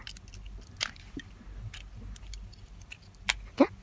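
Plastic LEGO bricks clicking and clattering as they are pulled apart and handled: a string of small sharp clicks, with a couple of louder snaps.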